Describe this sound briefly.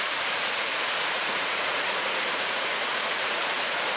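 Steady wash of ocean surf breaking on a beach, an even hiss with no let-up.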